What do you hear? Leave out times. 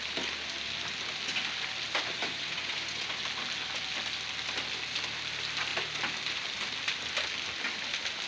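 Heavy rain mixed with hail pouring down: a dense, steady hiss peppered with many sharp ticks of hailstones striking the ground and nearby surfaces.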